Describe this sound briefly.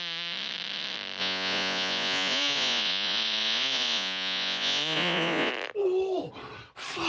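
Human farts, a string of long, rasping ones in quick succession with short breaks between them, wavering up and down in pitch, ending in a few shorter bursts.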